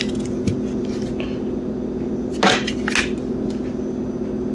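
Hard metallic clicks from a Glock 22 Gen 3 pistol's parts being handled: two sharp clacks about half a second apart near the middle, with a few fainter ticks around them, over a faint steady hum.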